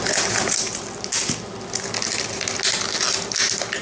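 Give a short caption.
LOL Surprise blind-bag packaging crinkling and crackling in quick, irregular clicks as a small packet is handled and torn open.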